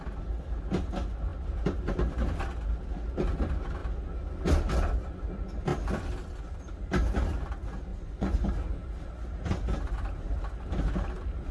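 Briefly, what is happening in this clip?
Railcar running along the track, heard from inside the driving cab of trailer car PT3: a steady low rumble with irregular clicks and knocks from the wheels over the rail joints.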